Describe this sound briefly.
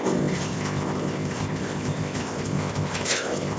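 Tractor engine of a Massey Ferguson 7250 DI running steadily with its mounted mini combine harvester.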